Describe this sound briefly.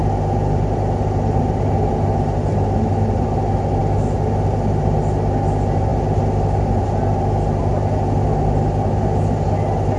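A steady low mechanical hum and rumble that does not change throughout.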